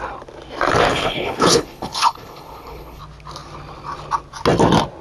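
A few short rustles and scrapes of ribbon being handled, with a duller knock near the end.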